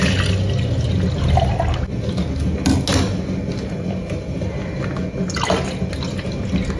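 Milk poured from a plastic pouch into a stainless steel milk cooker, a steady stream splashing into the milk already inside. Two sharp clicks about three seconds in come as the pouches are handled, and the pouring resumes near the end.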